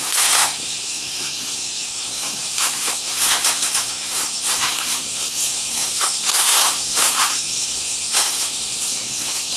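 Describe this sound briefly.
Split bamboo strips clacking and snapping against each other as they are pulled and worked into a woven mat. The sharp clicks come one at a time and in quick groups, over a steady high hiss.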